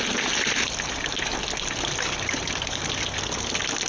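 Water from a garden hose spraying onto a raw bowfin fillet and splashing on the paper beneath it. The spray hisses strongly for about the first second, drops to a lighter trickle and patter, and picks up again near the end.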